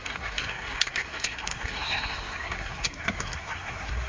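Cooked crab being pried open by hand, its shell giving a few sharp cracks and clicks, over a steady low rumble.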